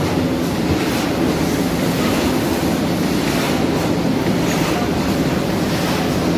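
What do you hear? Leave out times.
XY-MY-1500 automatic flat die-cutter and creaser running as it cuts corrugated cardboard sheets: a steady mechanical drone with a rhythmic clacking from its cycling.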